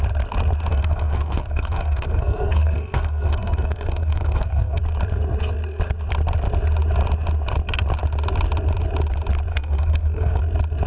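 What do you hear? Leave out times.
Steady low wind rumble on a handlebar-mounted action camera's microphone, with the rattle and small knocks of a bike riding over a dirt singletrack trail.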